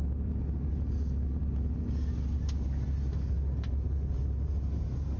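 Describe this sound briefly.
Steady low road rumble of a moving vehicle, heard from on board as it drives along.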